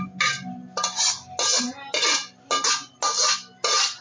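A metal utensil scraping the inside of an aluminium pan to clear out cooked noodles, in short strokes about two a second.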